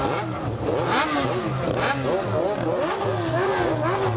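Several motorcycle engines revving in short rising and falling blips, overlapping one another, over the low steady running of a nearby engine.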